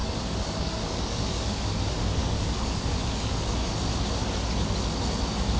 Ln., Sec., Xinguang Rd., Pingzhen Dist. - The train runs through
Next to the railroad tracks, The train runs through
Zoom H2n MS+ XY
Pingzhen District, Taoyuan City, Taiwan, 4 August